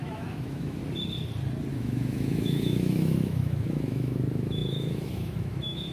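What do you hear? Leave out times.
Large diesel tour buses idling with a steady low rumble, amid street traffic and people talking.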